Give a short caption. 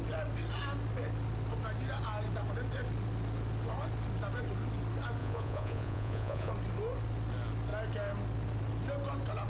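A man talks over a loud, steady low hum from the onboard equipment of a light-rail metro car standing at the station.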